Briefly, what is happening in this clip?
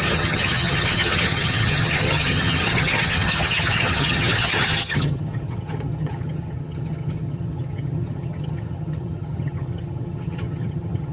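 Kitchen tap running, with hands being washed under the stream.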